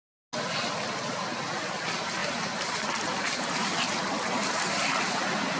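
Steady outdoor background hiss with a few faint crackles of dry leaf litter stirred by foraging monkeys. The sound cuts out completely for about half a second at the start.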